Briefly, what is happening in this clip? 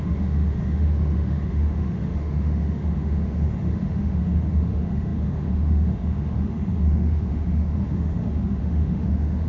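Steady low rumble throughout, with a faint thin high tone above it.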